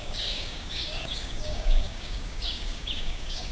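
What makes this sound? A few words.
birds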